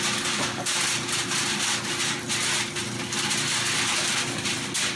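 Aluminium foil crinkling and rustling several times as it is handled over a baking pan, with a sharper crackle about five seconds in.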